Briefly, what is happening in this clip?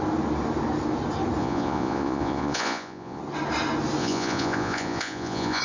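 Homemade marble gun being test-fired.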